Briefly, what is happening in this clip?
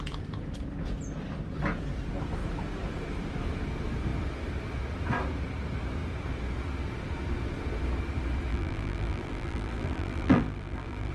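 Steady rumble and hum inside a passenger train carriage, with a faint steady high whine.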